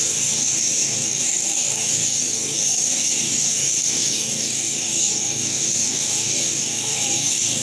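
Electric sheep-shearing handpiece running steadily, a high whine over a low hum, as it clips wool from a Merino ram's neck.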